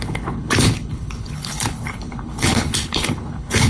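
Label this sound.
slime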